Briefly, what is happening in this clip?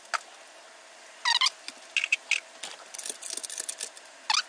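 Metal engine parts clinking and rattling as they are handled on a stripped 4.8 L LS engine block, with a few sharp clinks that ring briefly.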